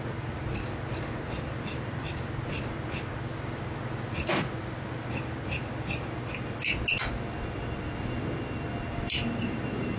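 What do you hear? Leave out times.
Large tailor's shears cutting through suit-trouser cloth: a run of quiet, quick snips of the blades.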